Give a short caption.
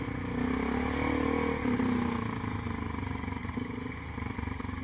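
ATV engine running under way on a dirt trail.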